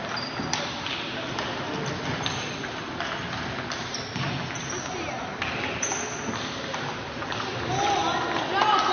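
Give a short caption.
Table tennis balls clicking off bats and tables, irregular rallies from several tables at once, over indistinct voices in the hall.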